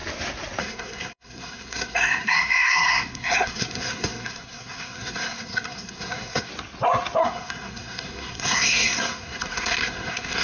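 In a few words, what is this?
rooster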